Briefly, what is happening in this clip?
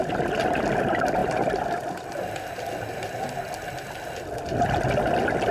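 Scuba diver breathing through a regulator, recorded underwater.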